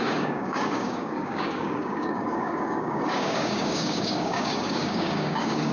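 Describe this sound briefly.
Metal-spinning machine forming a large sheet-iron karahi pan: the belt-driven machine hums steadily as the steel roller presses and rides over the turning iron sheet, with frequent irregular metallic clicks and knocks.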